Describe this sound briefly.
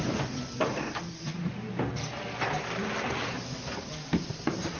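Eagle T20CF automatic case erector cycling as it forms double-wall cartons: air cylinders hiss and clack, and drive belts run underneath.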